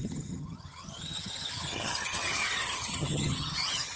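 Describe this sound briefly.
Brushless RC car motor whining as it drives across grass, its pitch rising and falling with the throttle.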